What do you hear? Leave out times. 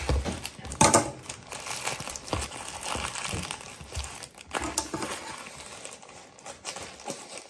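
Plastic packaging crinkling and rustling in irregular bursts as a poly mailer is cut open with scissors, pulled apart, and the clear plastic bag inside is handled.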